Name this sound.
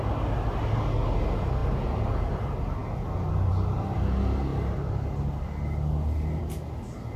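background rumble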